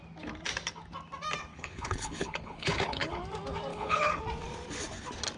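Chickens clucking, with a longer drawn-out call in the second half. A few sharp knocks and clatters come from the wooden-framed wire-mesh door of the chicken run as someone steps inside.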